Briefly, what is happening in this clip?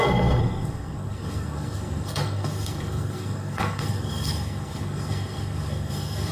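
Wooden rolling pin working dough on a stone worktop: a short rolling rumble.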